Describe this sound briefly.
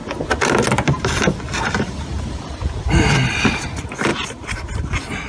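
Hands working a rubber radiator hose onto its fitting: scattered sharp clicks and knocks, with rubbing and scraping in between.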